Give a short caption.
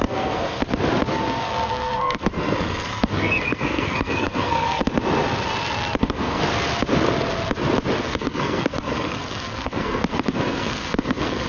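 Aerial fireworks shells launching and bursting in quick succession: a steady stream of sharp bangs with a crackling hiss between them.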